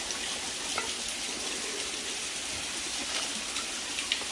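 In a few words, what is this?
stream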